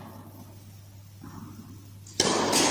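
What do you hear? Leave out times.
Tennis balls bouncing and being struck in an indoor tennis hall.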